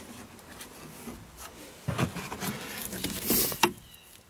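Rubbing and scraping with a few knocks as the generator's housing lid is lifted open, busiest in the second half, with the loudest scrape shortly before the end.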